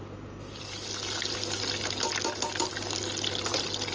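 Panko-breaded chicken breast deep-frying in peanut oil at 160 °C: a steady sizzle that starts under a second in, with a quick run of four sharp pops and crackles a little over two seconds in.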